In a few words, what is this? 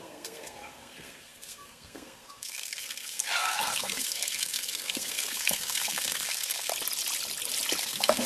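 water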